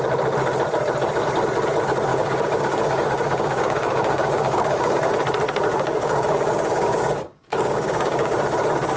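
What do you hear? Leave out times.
Craftsman 22-inch scroll saw running, its blade cutting a small board.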